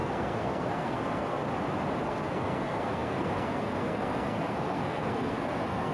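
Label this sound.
river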